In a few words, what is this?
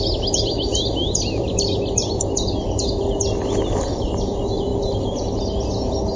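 bird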